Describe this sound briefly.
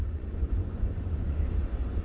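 Steady low rumble of road and engine noise inside a moving car's cabin.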